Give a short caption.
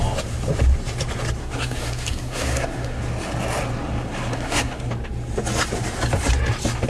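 Cardboard hobby boxes being pulled out of a cardboard shipping case and set down on a table: cardboard sliding and rustling.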